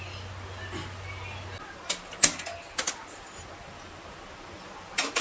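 Sharp clicks from a gas stove being lit, then a quick run of metallic clinks with a short ring, like a steel saucepan set on the burner's grate. A low steady hum stops about one and a half seconds in.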